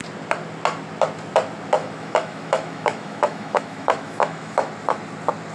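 A small toy figurine is tapped along a wooden surface in an even run of hard knocks, about three a second, like a figure's footsteps. A faint steady hum runs underneath.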